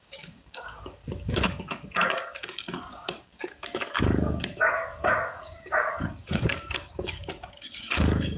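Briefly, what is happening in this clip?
Sharp clicks and cracks of a European greenfinch husking sunflower seeds at a wooden feeder table.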